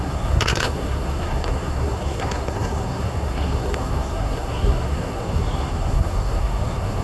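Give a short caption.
Outdoor ambience with a steady low wind rumble on the microphone.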